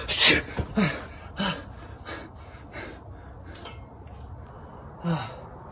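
A man sneezes hard into his elbow, then gasps and breathes heavily in a string of short, falling-pitched bursts that fade off, as in an allergic sneezing fit.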